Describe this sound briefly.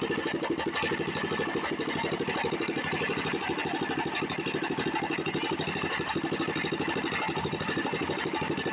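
Pro-Quip 18 hp gasoline engine running steadily, an even rapid beat of firing pulses.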